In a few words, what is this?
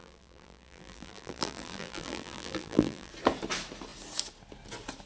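paper bag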